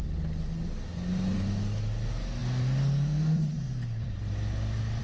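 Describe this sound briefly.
Cabin sound of a 700 hp Volvo 745 wagon with a big Holset HX40 turbo, its engine droning steadily on the road.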